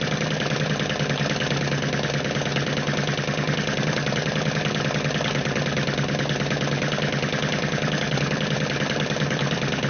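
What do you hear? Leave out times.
Model Lanz Bulldog flame-eater engine running steadily at an even speed, driving a model Stuart oil-field pump and a small generator by belt.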